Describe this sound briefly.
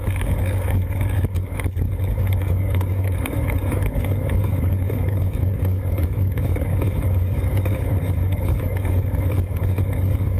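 Steady low rumble of wind and ride vibration picked up by a seat-post-mounted GoPro Hero 2 as the bicycle rolls along a paved path.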